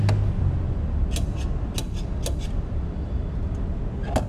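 A series of short, sharp plastic clicks and taps from an orange juice vending machine's tap-operated straw dispenser as a straw is tapped out and taken, the sharpest click near the end, over a steady low rumble.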